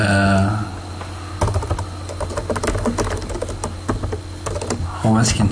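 Computer keyboard typing: a run of irregular key clicks from about one and a half seconds in until shortly before the end, as a command is typed into a terminal.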